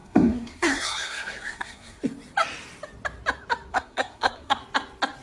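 A person laughing: a longer burst of laughter about half a second in, then a quick run of short bursts, about four a second, from about two seconds in until near the end.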